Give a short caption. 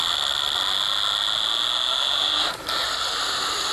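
DeWalt XR cordless drill running slowly, its motor whining steadily as it backs a stripped Phillips screw out of wood, the bit gripping through a rubber band pressed into the stripped head.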